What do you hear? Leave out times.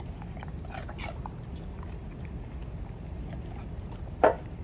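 Golden retriever puppy eating from a ceramic bowl: wet licking and chewing with scattered small clicks.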